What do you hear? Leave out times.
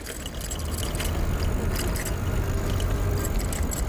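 A bicycle chain lock rattling and jingling as the bike rides, in quick irregular clicks, over a steady low rumble of wind and tyres on a chest-mounted GoPro.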